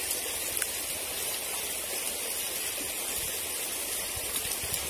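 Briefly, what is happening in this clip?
A forest stream rushing steadily over rocks.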